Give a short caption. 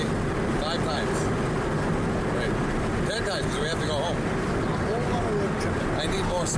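Steady road and engine noise inside a moving car's cabin, with voices talking over it.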